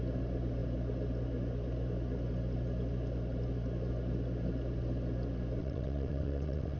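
Steady low hum and muffled bubbling from an aquarium's air stones and pump, heard underwater through a camera's waterproof housing.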